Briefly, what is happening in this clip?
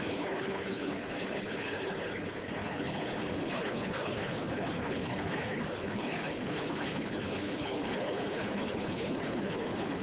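Empty CSX coal cars rolling past at close range: a loud, steady rumble of steel wheels running on the rails.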